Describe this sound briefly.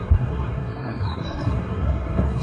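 Chili powder being shaken and tapped from a glass spice jar into a measuring spoon.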